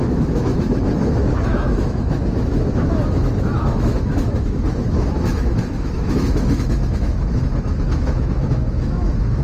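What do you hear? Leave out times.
Dark-ride car rolling along its track: a steady, loud low rumble with rattling from the wheels and car.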